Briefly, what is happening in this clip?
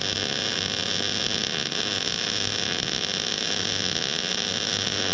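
Electric welding arc crackling and hissing steadily through one long bead.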